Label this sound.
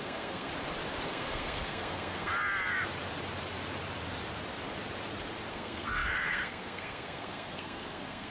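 crow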